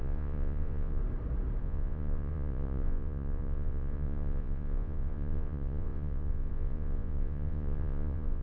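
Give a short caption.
Steady low rumble of road and engine noise inside a small car, likely a Suzuki Alto, cruising along a highway, with no changes.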